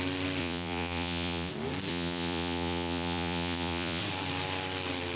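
Husqvarna 42cc two-stroke brushcutter engine at full throttle, its pitch sagging briefly and climbing back about four times as the 2.2 mm nylon line cuts through thick, tall grass.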